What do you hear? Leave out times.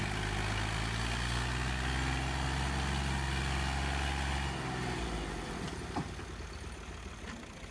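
Al-Ghazi farm tractor's diesel engine running.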